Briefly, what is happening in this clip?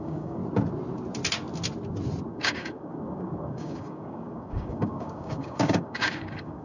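Scattered small clicks and taps, about a dozen.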